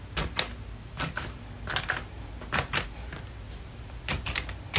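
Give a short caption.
Paint marker tip tapping down on the card again and again as paint dots are dabbed on: irregular light clicks, often a few close together, with short pauses between.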